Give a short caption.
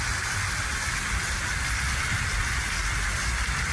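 Water from a tiered ornamental fountain falling and splashing steadily into its basin, over a low steady rumble.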